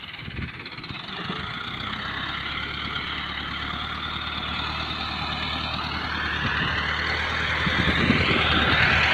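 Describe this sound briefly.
Massey Ferguson 375 tractor's diesel engine running.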